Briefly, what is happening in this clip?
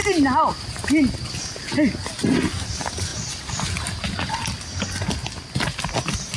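Cattle walking past on a dirt track, their hooves clopping and knocking.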